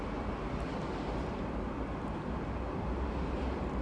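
Steady background noise with no speech: a low rumble and a light hiss, unchanging throughout.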